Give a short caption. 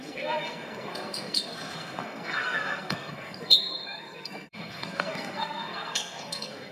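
A basketball being dribbled on a hardwood gym floor, with players and spectators talking and shouting, all echoing in a large gym.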